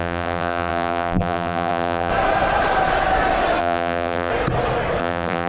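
Steel-tip darts striking a bristle dartboard: two sharp thuds about three seconds apart, over a steady arena crowd murmur.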